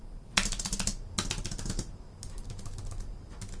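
Keys of a Matias aluminum wireless keyboard being pressed in quick succession, giving several short runs of rapid clicking a few tenths of a second apart.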